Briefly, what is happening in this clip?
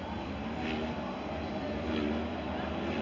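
Autocross touring car's engine idling steadily as the car rolls slowly along a dirt track.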